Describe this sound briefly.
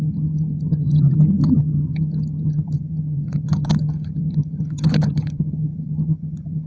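Muffled low rumble of moving water heard through a submerged camera during a night dive in a river, with scattered clicks and knocks.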